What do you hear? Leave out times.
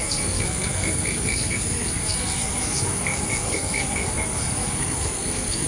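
Insects calling.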